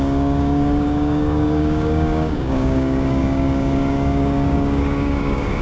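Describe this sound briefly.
Yamaha WR155R's single-cylinder four-stroke engine through a Radamel F4 titanium aftermarket exhaust, a bore-up version fitted to the stock engine, accelerating hard with a bassy note.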